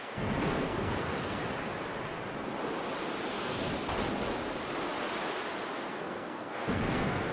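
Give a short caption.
Loud, steady rushing noise, like a storm effect on a film soundtrack, that surges up several times.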